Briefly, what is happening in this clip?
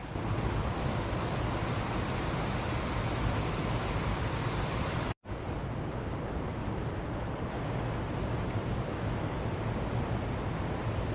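Haymeadow Creek Falls pouring steadily: a constant rushing of falling water.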